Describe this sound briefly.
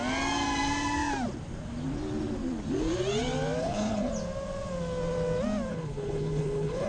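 FPV racing quadcopter's brushless motors (T-Motor 2305 2450 kV) and propellers whining in flight, the pitch swooping up and down with each throttle punch and chop.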